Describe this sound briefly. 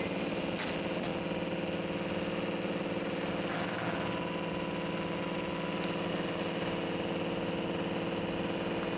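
Inside a Sydney R set double-deck electric train car: a steady, even hum of onboard electrical equipment.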